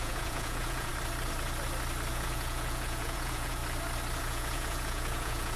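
A vehicle engine idling steadily, under a constant rushing noise.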